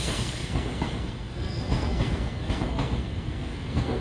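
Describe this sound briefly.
Freight train of open box wagons rolling past close by: a steady low rumble of wheels on rail.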